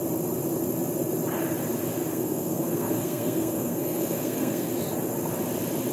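A steady mechanical drone with a constant hum, with no change in level. Two faint brief rustles sound over it, about one and a half seconds in and again near the end.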